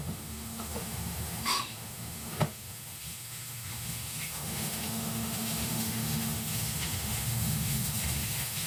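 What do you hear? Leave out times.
Kitchen tap running into a sink while a lotus root is washed and rubbed under the stream.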